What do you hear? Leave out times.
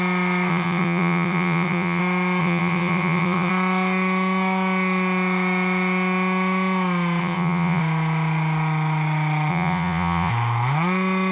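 Electric motor and propeller of a Superfly RC foam airplane, heard from its onboard camera, running with a steady whine.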